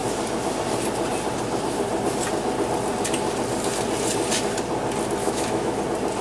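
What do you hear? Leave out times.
Hino Blue Ribbon II city bus's diesel engine idling steadily while the bus stands still, heard inside the passenger cabin, with a few faint light clicks.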